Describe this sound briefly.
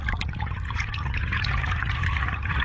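A boat's motor running steadily under way.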